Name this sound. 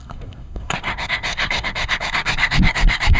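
dog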